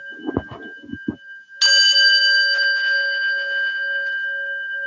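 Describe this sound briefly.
A small struck metal bell rings on from an earlier strike.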